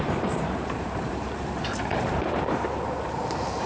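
Aerial fireworks shells bursting: the rumble of a boom fades away, then a few sharper, smaller pops come about two seconds in.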